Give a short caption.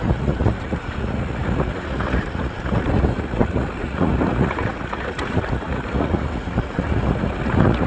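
Wind rushing over the microphone of a bike-mounted action camera while an Ibis Mojo HD3 mountain bike rolls along a dirt singletrack. The tyres rumble on the dirt, with scattered knocks and rattles from the bike over bumps, swelling and easing with speed.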